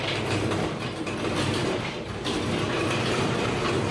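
Casters of a heavily loaded rolling workbench rumbling across a concrete floor under an 800-pound lathe-mill, with light rattling clatter. The rumble starts a moment in and eases near the end.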